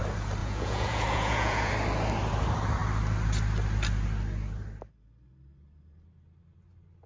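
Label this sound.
car engine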